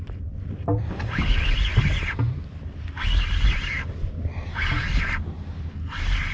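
Spinning reel being cranked in four short rasping bursts, each under about a second, about a second and a half apart, as a hooked fish is wound up under load on a bent rod.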